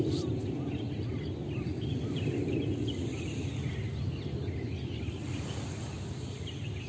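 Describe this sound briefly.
Outdoor ambience: a steady low background rumble, with many short high chirps from small birds scattered throughout.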